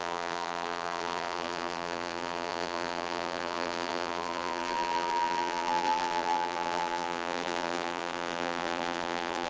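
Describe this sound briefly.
British Rail Class 50 diesel locomotives running, with the clatter of train wheels over rail joints.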